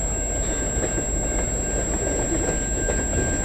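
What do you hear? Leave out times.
Freight train cars (covered hoppers, tank cars and an autorack) rolling past close by: a steady noise of steel wheels on the rails, with many small clicks from the wheels over the track.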